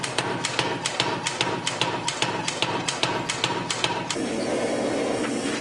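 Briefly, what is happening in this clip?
Power hammer pounding a glowing axe blank in rapid, even blows, in two long runs with a short break between.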